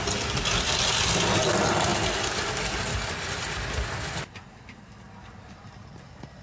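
Model train running close by: the locomotive's electric motor whirring and Hornby four-wheel coaches clicking over the rail joints. The sound drops sharply about four and a half seconds in, leaving only faint running.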